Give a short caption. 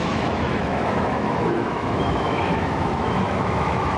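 Steady rushing ambient noise inside a boat dark ride, the water and the ride's effects blending into one loud, even din in the enclosed ride building.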